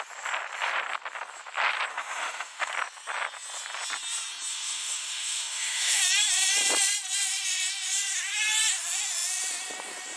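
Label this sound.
RC nitro car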